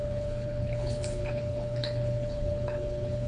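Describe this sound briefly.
Mouth sounds of a person chewing food with her mouth closed: soft, irregular small clicks. A constant steady tone and a low hum run underneath throughout.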